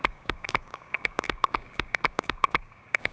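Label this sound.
crackling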